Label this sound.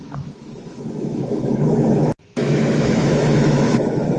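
rumble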